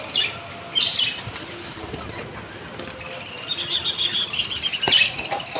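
Budgerigars chirping, with wings fluttering; a few scattered chirps at first, then from about halfway a dense, rapid high chatter of many birds.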